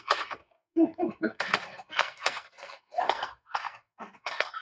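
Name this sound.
gel blaster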